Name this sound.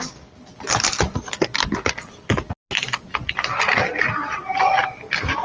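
handling noise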